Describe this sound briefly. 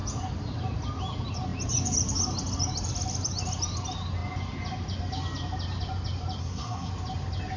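Birds chirping.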